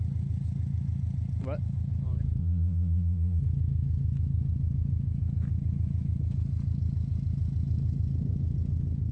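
Subaru WRX STi's turbocharged flat-four boxer engine idling through an aftermarket exhaust: a loud, steady, evenly pulsing low rumble that gets a little louder about two and a half seconds in.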